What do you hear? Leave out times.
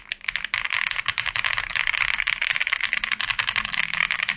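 Fast two-handed typing on an Owlab Spring mechanical keyboard with lubed MMD Cream POM linear switches.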